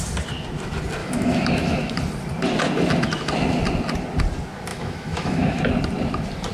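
Hand-handling noise as a thin steel steering cable is worked through a fitting on a kayak, with frequent small irregular clicks and ticks over a steady rustling rumble.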